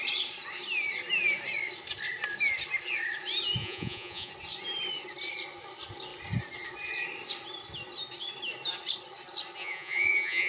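European goldfinches twittering: a steady stream of quick chirps gliding up and down, with a few soft low thuds around the middle.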